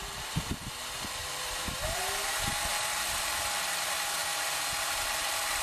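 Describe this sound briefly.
Ryobi cordless drill whining as it spins the freshly oiled speedometer mechanism of a 1969 VW Beetle through its cable input.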